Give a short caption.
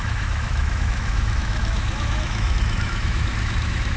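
Vintage Ford tractor engines running at low revs as the tractors drive slowly past one after another: a steady, loud, low rumble.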